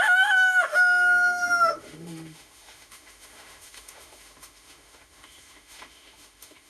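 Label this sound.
rooster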